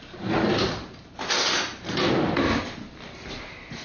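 Someone working in a kitchen: three loud clattering bursts in the first three seconds, like drawers and cabinet doors being opened and shut with things rattling inside.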